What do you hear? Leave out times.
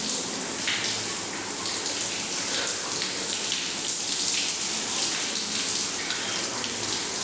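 Shower water running steadily, pouring over a person and splashing onto the tiled floor of a small bathroom.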